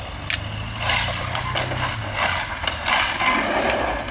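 Arrma Outcast 6S RC truck's brushless motor and drivetrain running on asphalt in short throttle surges, with a few sharp clicks. The owner traces the noise to a broken planetary gear in the center differential.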